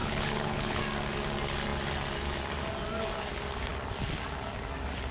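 A steady engine drone with a low hum held at several fixed pitches, starting abruptly just after the start and running on unchanged.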